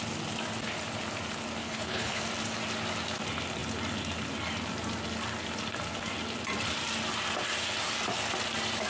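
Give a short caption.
Onion-tomato masala with dried red chillies frying in oil in a pan, stirred with a spatula, with a steady sizzle.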